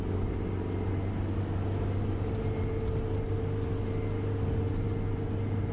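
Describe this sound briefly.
Motorhome engine and road noise heard from inside the cab while driving slowly through a tunnel.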